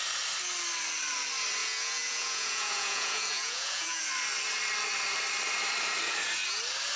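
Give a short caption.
Angle grinder with a cut-off disc cutting through the welded steel shell seam of an LG reciprocating refrigerator compressor.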